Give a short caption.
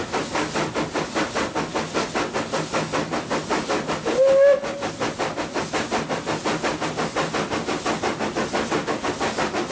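Narrow-gauge steam locomotive ÖBB 298.52 working.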